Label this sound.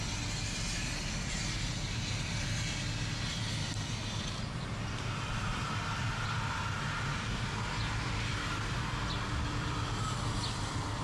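traffic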